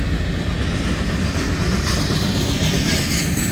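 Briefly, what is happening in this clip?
Freight cars of a CSX train rolling past at close range: a steady rumble of steel wheels on the rails, with faint wheel squeal sliding up and down in pitch now and then.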